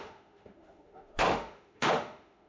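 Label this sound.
gunshot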